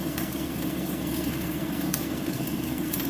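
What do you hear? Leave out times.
Metal spatula scraping and knocking against a wok as food is stir-fried in it.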